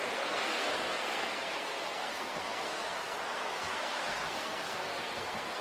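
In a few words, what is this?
ocean waves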